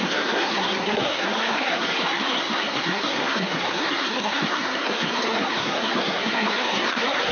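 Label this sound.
stream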